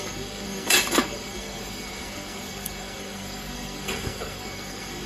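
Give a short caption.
Kitchen clatter: a scatter of sharp knocks and clinks of items being handled and set down.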